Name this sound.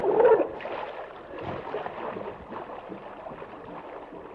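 water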